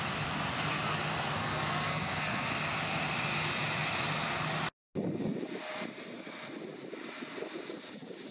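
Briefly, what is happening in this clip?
Jet airliner engines running with a steady rush.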